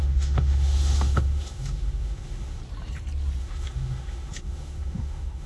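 Low, steady rumble in a car cabin, heavier for the first couple of seconds and then fading down. Soft scattered clicks and rustles come from takeout food being handled and eaten.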